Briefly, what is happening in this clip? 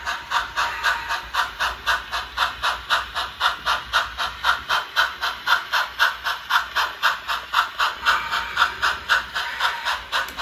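Sound-equipped HO scale 4-4-0 steam locomotive model running.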